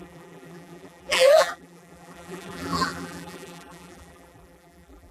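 Waves washing on a shore over a steady surf hiss, with one wave swelling and fading in the middle. A single short choked sob or gasp sounds about one and a half seconds in.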